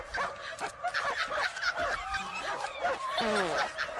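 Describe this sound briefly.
A dog barking and yipping repeatedly, in many short pitched calls with a few falling whines.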